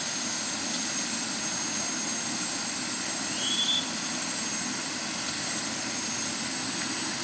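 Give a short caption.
Eurocopter AS350 B2 Ecureuil (Esquilo) helicopter running on the ground, its Turbomeca Arriel turboshaft and main rotor giving a steady high turbine whine over dense rotor noise.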